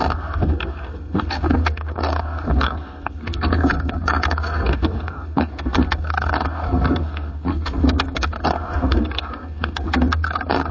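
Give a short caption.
Single racing scull being rowed hard: the sculling oar blades splashing through the water, with many sharp clicks and knocks from the oarlocks and sliding seat. A constant low rumble runs underneath, picked up by a camera fixed to the boat.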